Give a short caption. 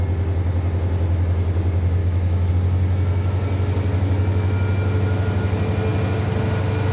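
Norfolk Southern EMD diesel locomotive's engine drone as the unit passes, its pitch slowly rising.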